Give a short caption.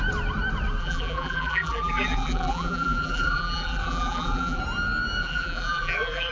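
Police sirens during a pursuit, heard from inside a patrol car.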